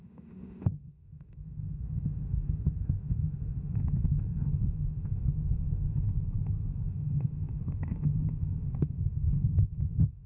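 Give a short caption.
Stream water flowing around a submerged waterproof camera, heard underwater as a deep, muffled rumble with scattered small clicks and knocks.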